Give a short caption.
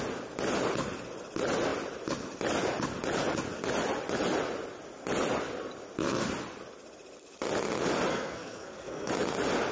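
A 200-shot compound firework cake with 20 mm tubes firing a fast, continuous barrage of shots and bursts.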